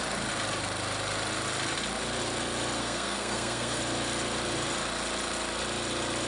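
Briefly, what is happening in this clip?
Multi-blade shredder-grinder running steadily under load, its blades grinding organic material into fine ground output. A constant machine noise with a steady low hum.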